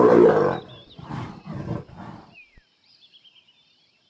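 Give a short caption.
Leopard calling.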